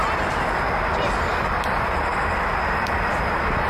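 Outdoor ballfield crowd noise: faint distant voices of players and spectators over a steady low rumble, with a thin steady high tone. Two sharp clicks, about two and three seconds in.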